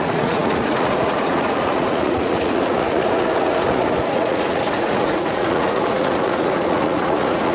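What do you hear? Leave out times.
Heavy snow-removal trucks running on a snow-covered road.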